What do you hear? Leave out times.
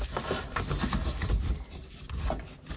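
Hands working at a dishwasher's drain hose connection underneath the unit: irregular rubbing, scraping and knocking handling noise.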